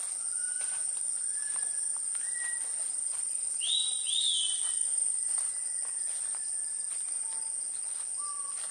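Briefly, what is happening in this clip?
Rainforest insects and birds: a steady high-pitched insect drone.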